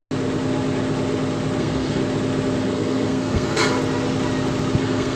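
Steady low hum and hiss of background room noise, with one short click about three and a half seconds in. The sound drops out for an instant near the start.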